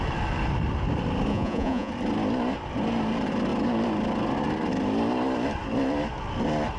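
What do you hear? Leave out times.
Enduro dirt bike engine heard close up from on the bike.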